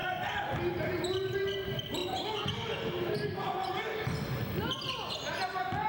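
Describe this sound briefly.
Basketball game in a large indoor gym: a ball dribbled and bouncing on the hardwood court, mixed with players' and onlookers' indistinct voices calling out.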